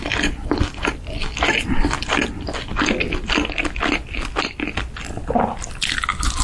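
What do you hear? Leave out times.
Close-miked biting and chewing of a green tea ganache cronut: irregular crisp crackles of flaky laminated pastry breaking between the teeth, mixed with chewing.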